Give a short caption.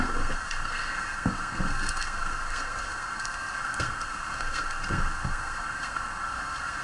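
Soft scattered taps, knocks and clicks of work at a computer desk.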